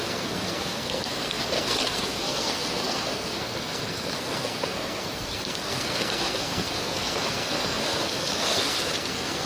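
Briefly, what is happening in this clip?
Wind and waves washing at the shoreline, a steady rushing noise.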